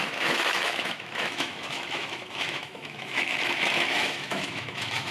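Plastic Maggi instant-noodle packets crinkling as they are torn open and emptied, the dry noodle blocks being pulled out into the pan. The rustling is irregular, heaviest about half a second in and again around three and a half seconds in.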